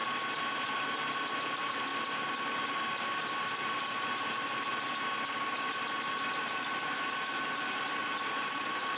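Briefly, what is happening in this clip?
Capstan lathe running with a 5.5 mm drill fed into the spinning work, a loud steady machine whine with a fast fine ticking.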